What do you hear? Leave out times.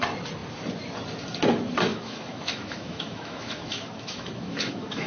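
Hand-eating sounds: puris torn apart by hand, fingers dabbing pieces into dum aloo on paper plates, and chewing, heard as many small scattered clicks and ticks.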